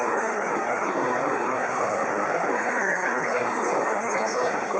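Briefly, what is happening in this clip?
Steady outdoor hiss with small birds chirping throughout in short, high, falling notes.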